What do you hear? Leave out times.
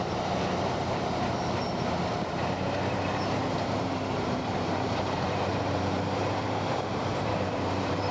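Galotrax tracked forestry mulcher working: its diesel engine running steadily under load, with a low steady drone, while the front rotor head grinds brush and stumps into the soil with a dense, even mechanical noise.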